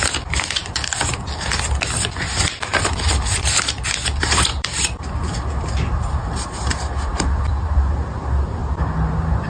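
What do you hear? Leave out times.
Close-miked fingernail taps and clicks on a plastic ring-bound photocard binder, with plastic card sleeves rustling as its pages are flipped.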